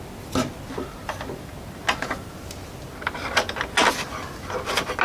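Scattered light clicks and taps of small metal fittings and an Allen key being handled as a metal crossmember is screwed onto a model airplane's fuselage, the sharpest click about four seconds in.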